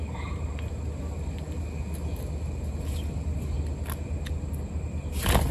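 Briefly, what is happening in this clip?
House sparrows pecking at food in an aluminium pie tin.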